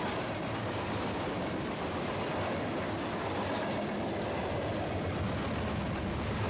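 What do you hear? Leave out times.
Freight train of open hopper cars and tank cars rolling past at speed.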